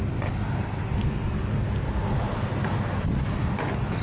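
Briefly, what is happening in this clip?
A few light clicks as the tailgate handle of a Ford F-150 pickup is pulled and worked.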